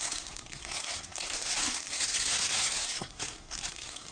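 Thin clear plastic bag crinkling and crackling irregularly as it is handled, loudest a little past the middle.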